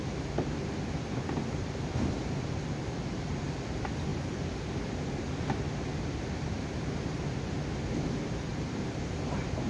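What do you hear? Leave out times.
Steady low hum of a large auto repair shop, with a few light clicks and knocks from car parts being handled.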